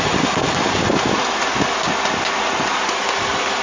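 Soft rustling and scattered small clicks of handling as a hand moves over a cat and the camera is jostled, over a steady background hiss.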